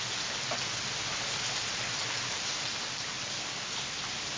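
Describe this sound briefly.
Steady rain falling and splashing into puddles and onto the ground, with scattered louder drips.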